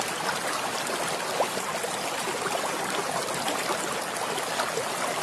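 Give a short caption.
A steady, even rushing noise like running water, with faint scattered crackles; it does not change.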